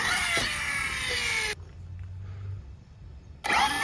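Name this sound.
RC car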